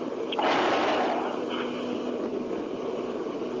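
Line noise on a recorded 911 telephone call: a steady hum under hiss, with a short burst of rushing noise about half a second in.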